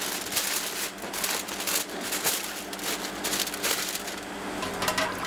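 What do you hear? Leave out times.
Aluminium foil crinkling and crackling in irregular bursts as gloved hands fold and scrunch it tightly around a whole chicken, over a steady low hum.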